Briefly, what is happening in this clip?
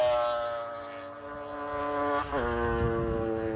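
Vintage racing motorcycles passing on a track: one engine note falls in pitch as it goes by and fades.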